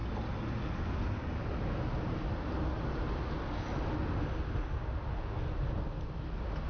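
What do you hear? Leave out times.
City traffic heard while riding a bicycle: a steady rumble of passing cars and buses, with wind buffeting the microphone.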